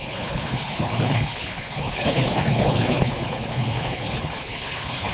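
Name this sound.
passenger train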